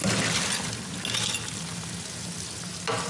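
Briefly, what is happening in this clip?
A kitchen sink sprayer hisses over a sinkful of live crawfish while a hand stirs them. Their shells clatter and click against each other and the stainless steel sink.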